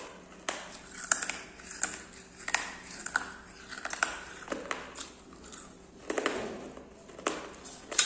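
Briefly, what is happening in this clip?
Shards of a broken terracotta kulhad (clay cup) bitten and crunched between the teeth close to the microphone: many sharp, irregular cracks in quick runs.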